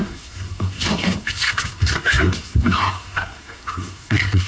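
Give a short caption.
Damp laundry rustling and hands and phone knocking about as a hand reaches into the open drum of a front-loading washing machine: irregular scuffs and knocks.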